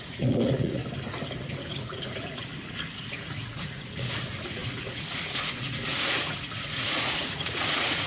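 Water dripping and trickling, with a short low knock about half a second in. From about halfway through, a series of hissy splashes comes roughly once a second.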